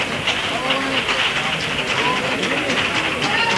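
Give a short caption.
Theatre audience applauding, a dense steady patter of many hands clapping, with scattered voices and shouts in the crowd, just after a sung carnival piece has ended.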